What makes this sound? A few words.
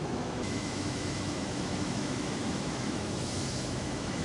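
factory machinery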